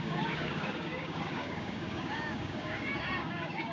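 Street noise: a motor engine running steadily close by and stopping near the end, under people talking.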